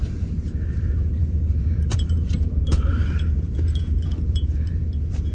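Metal shovel striking in the ground while digging out a water meter and its PVC service line: a few sharp metallic clinks, each with a short ring, over a steady low hum.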